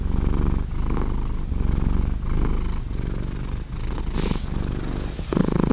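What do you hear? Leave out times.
A cat purring steadily, the low purr rising and falling in a regular rhythm.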